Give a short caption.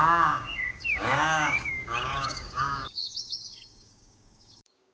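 Animal calls.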